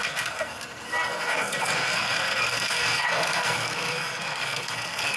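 Hand-cranked Selena 8 mm film editor-viewer winding film through: the crank, reel and film transport give an irregular clicking and rattling, louder about two and a half seconds in.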